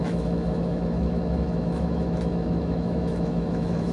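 Steady electric hum at a fixed pitch, with a few faint crinkles of the plastic wrapping on a parcel being handled.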